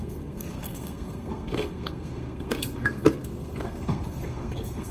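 A person chewing a mouthful of buffalo cauliflower flatbread on naan, with a few faint crunching clicks about a second apart.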